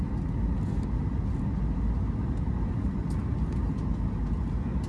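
Steady cabin noise of a Boeing 737-8 MAX airliner in descent: a low rumble of engines and airflow heard from a window seat, with a faint steady hum above it.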